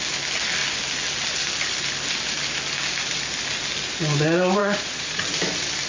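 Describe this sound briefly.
Birria tacos frying on a cast-iron griddle: a steady sizzle throughout.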